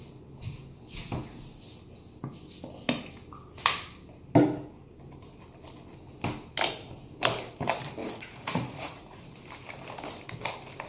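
Blue fluffy slime being kneaded and squeezed by hand, giving irregular wet squelches and sharp clicks, a few louder than the rest.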